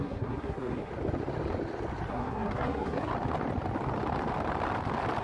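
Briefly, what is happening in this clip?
Steady road and wind noise from travelling at expressway speed alongside a semi-trailer tanker truck: tyre roar and rushing air, with wind on the microphone.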